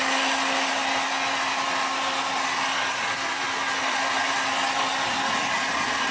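Handheld heat gun comes on and runs steadily: a rushing hiss of blown air with a faint low hum underneath. It is heating freshly poured epoxy on a tumbler to get it moving.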